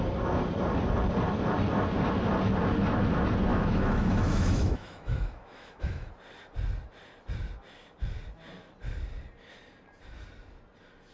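A loud rushing roar that builds and cuts off suddenly about four and a half seconds in. It is followed by a run of soft low pulses, about three every two seconds, that fade away.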